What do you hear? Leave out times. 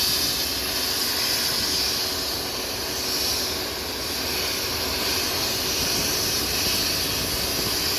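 Eurocopter EC135 helicopter with Fenestron tail running on the ground with its twin turbines and rotors turning, giving a steady turbine whine over the rotor noise, waiting to lift off.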